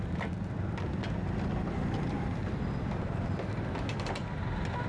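Clear plastic hose being uncoiled and handled, giving scattered light clicks and taps, over a steady low rumble.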